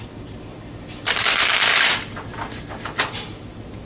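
A deck of tarot cards being shuffled by hand: one loud, rapid run of flicking cards lasting just under a second, about a second in, followed by a few softer taps of the cards.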